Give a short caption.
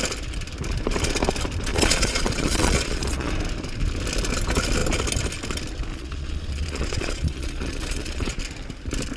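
Mountain bike descending a rocky dirt trail at speed: a steady rumble of wind on the microphone mixed with tyres on dirt and stones. The bike rattles and knocks over bumps.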